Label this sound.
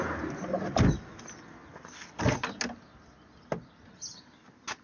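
car door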